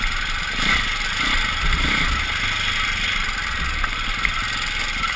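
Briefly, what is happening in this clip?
Off-road motorcycle ridden along a rough gravel track: engine running under a steady rush of wind on the bike-mounted camera.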